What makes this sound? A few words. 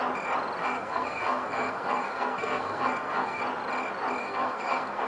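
insect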